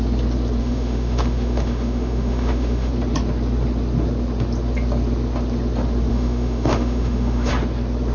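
Festival dough frying in hot oil in a skillet: a low steady sizzle, with a few light clicks of a metal fork against the pan, the sharpest about three seconds in.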